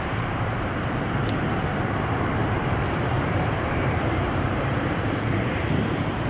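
Airbus A350-900's twin Rolls-Royce Trent XWB turbofans at takeoff thrust, heard from the ground as a steady, deep jet rumble while the airliner climbs out.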